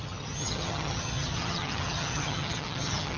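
Heavy road vehicle running close by, a dense low rumble that grows louder about half a second in and stays loud.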